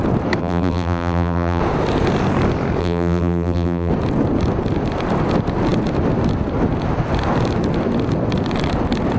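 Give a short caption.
Steady wind rush on an action camera's microphone while riding a bicycle, mixed with the hum of the tyres on the road and a few faint ticks.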